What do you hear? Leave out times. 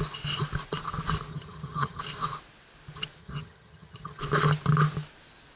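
Handling noise from a hand-held GitUp Git2 action camera.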